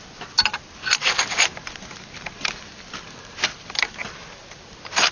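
Metal clicks and clinks from a steel T-post brace and its Wedgeloc bracket being fitted by hand: a quick cluster about a second in, then a few single clicks spaced out.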